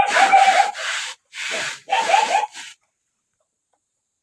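Metal food bowls scraping and rubbing on gritty concrete as dogs eat from them, in four or five rasping bursts over about three seconds, then it stops.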